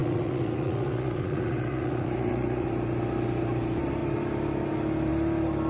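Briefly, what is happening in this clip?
Tour boat's engine running steadily under way, with water rushing along the hull.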